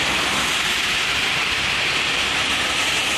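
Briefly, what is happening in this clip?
A steady, even hiss of outdoor noise, with no distinct events standing out.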